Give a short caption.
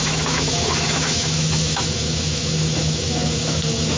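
Sliced onion and meat sizzling loudly as they are stir-fried in a frying pan, with a steady low hum and the utensils clicking against the pan now and then.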